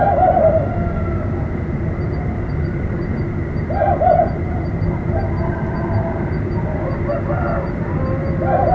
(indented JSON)
{
  "title": "piton st leu, ile de la reunion",
  "date": "2010-08-14 19:55:00",
  "description": "nuit à piton saint pendant le tournage de Signature, dHerve Hadmar",
  "latitude": "-21.23",
  "longitude": "55.30",
  "altitude": "79",
  "timezone": "Indian/Reunion"
}